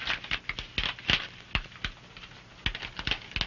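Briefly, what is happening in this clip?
Paper being handled: a run of short, irregular crackles and rustles as a folded message is opened and unfolded.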